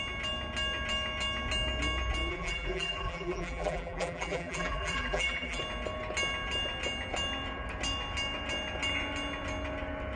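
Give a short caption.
Railroad crossing bell ringing steadily as the warning signals flash and the gates lower.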